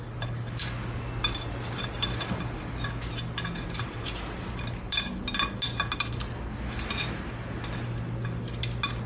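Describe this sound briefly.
Light metal clicks and scrapes of a steel pick working in the valve bores of a Ford 4R100 transmission valve body, prying at a stuck piston. The clinks come scattered and irregular over a steady low hum.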